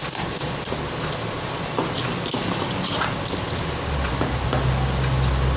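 Small irregular metallic clicks and taps of a tool and parts on an opened Synchro-Compur leaf shutter as its retard gear train is adjusted, with a low rumble from about halfway through.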